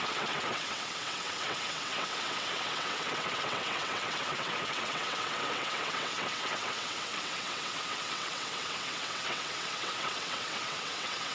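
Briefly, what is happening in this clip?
Modified racing motorcycles' engines with short open exhausts running, a loud unbroken engine racket with a steady high note.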